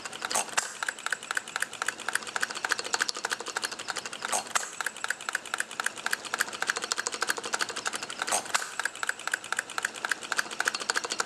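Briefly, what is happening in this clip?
Miniature 2.22 cu. in. bar-stock hit-and-miss engine running: its mechanism clicks in a fast, even clatter.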